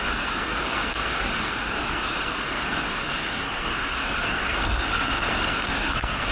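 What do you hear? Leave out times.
Whitewater rapid rushing past a kayak in a steady roar of moving water, with a few sharp splashes and knocks as waves and the paddle strike the boat.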